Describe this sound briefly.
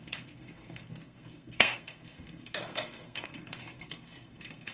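Air blown through a fire-blowing tube onto glowing hearth embers.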